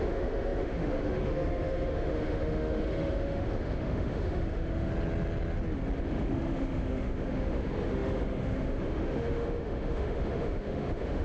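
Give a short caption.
Motorcycle engine pulling through the gears on the move.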